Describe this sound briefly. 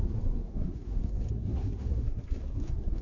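Strong wind buffeting an action camera's microphone, a loud, rough low rumble, with choppy water splashing against a canoe.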